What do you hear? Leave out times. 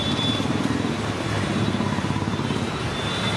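Steady road traffic noise from passing vehicles, with short high tones over it now and then.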